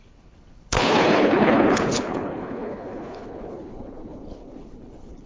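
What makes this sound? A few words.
rifle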